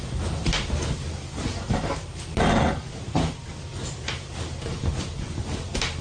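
Hands kneading a ball of griwech dough on a wooden countertop: soft irregular pressing, rubbing and knocking as the dough is pushed and turned, with one louder knock about two seconds in.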